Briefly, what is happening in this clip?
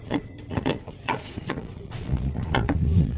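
Maruti Suzuki Ertiga front seat belt retractor being handled by hand. Its webbing is pulled out and the mechanism clicks and ratchets in many irregular sharp clicks.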